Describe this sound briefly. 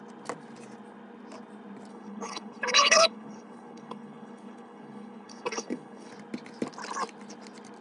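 Small clicks of a screwdriver and screws working on a plastic RC truck chassis.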